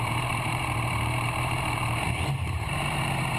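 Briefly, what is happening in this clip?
Triumph Daytona T595's three-cylinder engine, breathing through a short 25 cm silencer, starts up abruptly and runs loudly.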